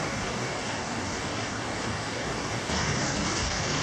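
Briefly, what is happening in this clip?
Mountain stream and waterfall water rushing over rock in a narrow gorge.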